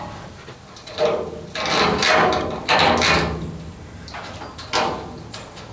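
Four short scrapes and knocks of something being handled or dragged, the loudest about two seconds in.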